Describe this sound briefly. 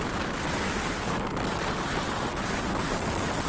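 Wind rushing over the microphone, mixed with steady engine and road noise, while riding along at speed. It stays even throughout, with no clear single engine note standing out.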